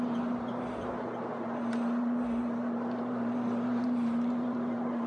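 Iron Man rotary carpet-cleaning machine running with its pad scrubbing carpet: a steady motor hum over a rushing, scrubbing noise that swells and eases slightly as it is worked back and forth. The carpet here has had little cleaning solution, so the pad is binding on it as it is too dry.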